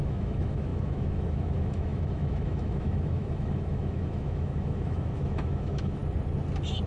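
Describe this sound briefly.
Cab interior of a Mercedes Actros lorry cruising at a steady motorway speed: a constant low drone of diesel engine and road noise.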